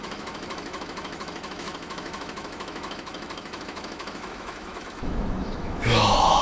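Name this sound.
tractor engine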